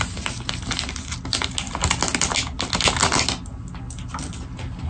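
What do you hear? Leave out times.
A fork stirring and lifting saucy instant noodles in a pot.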